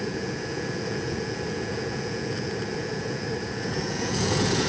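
Swiwin SW60 model jet turbine running at idle with a steady high whine, then spooling up about four seconds in, its whine rising in pitch and growing a little louder as the throttle is opened for the takeoff run.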